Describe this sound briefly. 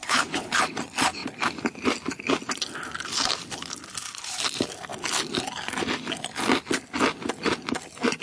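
Close-miked crunching and chewing of a crisp battered Korean vegetable fritter (yachae twigim) coated in tteokbokki sauce.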